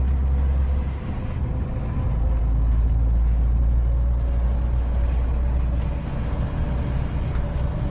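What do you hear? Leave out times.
MAN TGX 440 truck's straight-six diesel engine running under way, heard from inside the cab, with road and tyre noise.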